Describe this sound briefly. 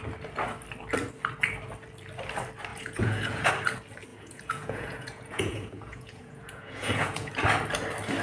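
Two people eating saucy Manchurian balls with forks: irregular light clicks of forks against plates, with soft chewing and wet mouth sounds. A faint steady hum runs underneath.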